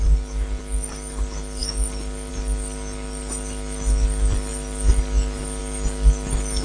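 Steady electrical mains hum with faint, irregular taps and low thumps throughout, typical of keys being typed on a computer keyboard.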